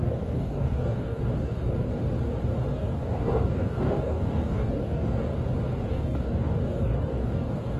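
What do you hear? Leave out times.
Running noise of an E531-series electric train at speed, heard from inside the carriage: a steady rumble of wheels on rail, with a faint steady hum over it.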